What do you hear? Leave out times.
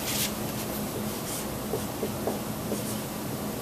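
Dry-erase marker writing on a whiteboard: a series of short, faint scratching strokes as an equation is written out.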